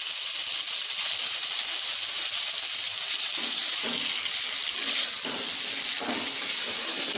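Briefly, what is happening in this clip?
Lemon juice poured into a hot kadhai of frying stuffed baby eggplants (bharwa baingan), sizzling as it hits the pan.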